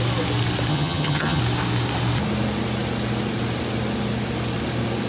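Sweet-corn kernels with onion and epazote sizzling in butter and oil in a skillet, just taken off the heat. A wooden spatula stirs and scrapes through the corn in the first half, with a sharp knock against the pan a little under one and a half seconds in.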